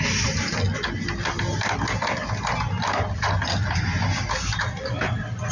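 Screwdriver working a screw loose on an air conditioner's indoor unit: faint, irregular clicks and ticks of metal on plastic, many in quick succession.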